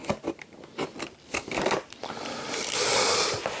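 A hand-held blade cutting into a cardboard toy box: a few small clicks and scrapes at first, then a longer scraping cut from about halfway, ending in a short sharp rasp.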